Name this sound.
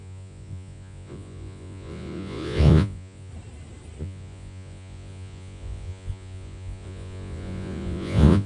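cordless drill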